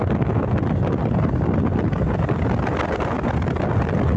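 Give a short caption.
Wind buffeting the microphone of a phone on a moving motorbike, loud and steady, with the ride's vehicle noise mixed in.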